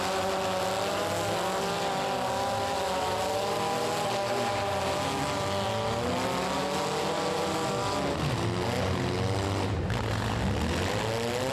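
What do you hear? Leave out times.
Several compact cars' engines revving up and down at once, overlapping in a continuous loud racket of rising and falling pitches, in a demolition derby heat.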